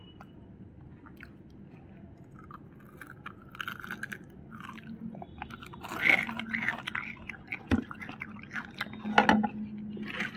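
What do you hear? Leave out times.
Close-miked eating sounds from two people: chewing and crunching of crispy fried chicken and noodles, with scattered sharp clicks.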